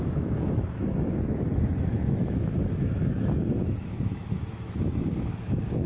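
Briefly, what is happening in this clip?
Wind buffeting the camera microphone: a loud, uneven low rumble that flutters and gusts throughout.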